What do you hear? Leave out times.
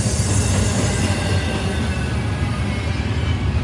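Double-stack container well cars of an intermodal freight train rolling past close by: a steady low rumble of steel wheels on rail.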